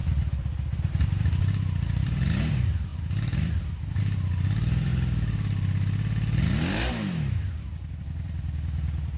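A 2002 Honda Magna VF750C's liquid-cooled V4 engine idles, still cold shortly after a cold start. The throttle is blipped twice, a few seconds apart, and each time the engine note rises and falls back to idle.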